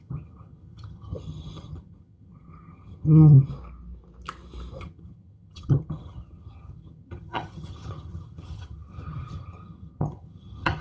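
A person chewing and crunching bacon close to the microphone, with scattered crisp bites and wet mouth sounds. A short voiced sound from the eater about three seconds in is the loudest moment.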